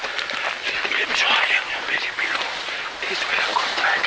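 Hushed, whispered voices, with rustling and scattered footsteps of people pushing through dry scrub.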